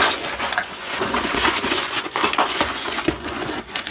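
A corrugated cardboard box being handled, its flaps rustling and scraping, with scattered light clicks and knocks. The rustling dies down near the end.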